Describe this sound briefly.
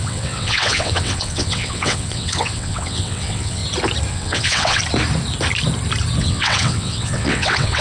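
A dog wading in a shallow muddy puddle.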